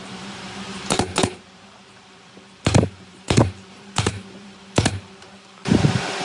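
Pneumatic brad nailer firing six times into pine boards: two quick shots, then four more roughly two-thirds of a second apart. Near the end the sound changes to the steady hiss of a fan, with a few low wooden knocks as a board is handled.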